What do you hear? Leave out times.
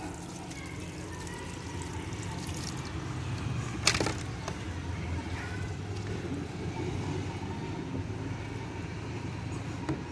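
Water trickling and pouring from a broken CPVC water line into a puddle, over a steady low hum.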